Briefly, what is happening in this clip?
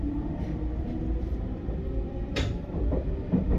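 JR 209 series electric train running, its GTO-thyristor VVVF inverter and traction motors whining under acceleration.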